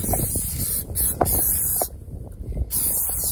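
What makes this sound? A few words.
spray can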